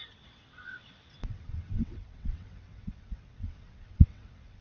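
A shovelful of sand tipped into a planting sack: a sharp click about one and a half seconds in, then low, dull, irregular thumps and bumps as the shovel knocks on the sack and the sand drops in.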